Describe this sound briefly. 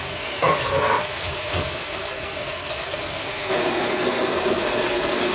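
Chicken wings in oyster sauce simmering in a stainless steel pot.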